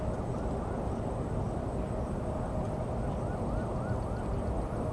三湖村, Xihu Township - Near the high speed railway
Near the high speed railway, There is a sound from the highway, Police car sound, Dog sounds, High-speed railway train passing through, Bird call, Zoom H2n MS+XY
Xihu Township, 119縣道, 19 September 2017